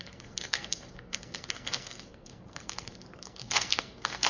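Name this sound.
plastic wrapping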